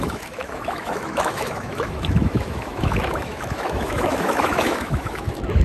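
Sea waves washing onto a beach, with wind gusting on the microphone in uneven surges.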